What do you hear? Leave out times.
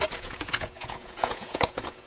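Plastic wrap torn and crinkled and cardboard handled as a trading-card hobby box is unwrapped and opened, with foil packs pulled out and set down in stacks with light knocks on the table.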